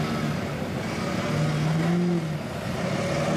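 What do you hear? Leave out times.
Engine of a lifted Chevrolet Silverado mud truck on giant tractor-tread tires, revving under load as the truck churns through deep mud.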